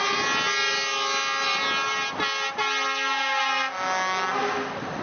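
Truck air horns sounding a loud multi-note chord, held for about four seconds with a brief break and shift in pitch partway through, then stopping, leaving the rush of passing lorries.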